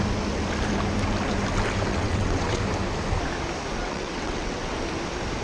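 Steady rushing noise of flowing water mixed with wind on the microphone, with a faint low hum under it that fades out about halfway through.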